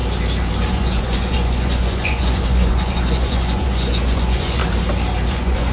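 Chip brush bristles brushing and dabbing paint along a wooden tabletop edge: a faint, irregular scratchy rubbing over a steady low hum, with a sharper click at the very end.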